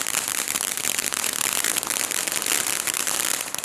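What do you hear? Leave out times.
Black Cat Illuminati fountain firework burning.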